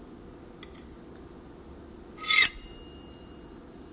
Big Metal Shine 02
Sound of a metal utensil being quickly drawn across a hard surface and allowed to ring. Could be used as a sword glint kind of sound.